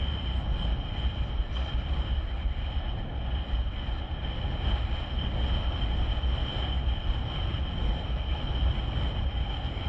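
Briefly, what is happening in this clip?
Wind buffeting the action camera's microphone while wing foiling in a strong breeze: a steady low rumbling rush, with a thin high whistle held at one pitch throughout.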